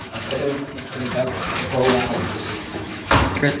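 Indistinct, low human voices with a single sharp knock about three seconds in.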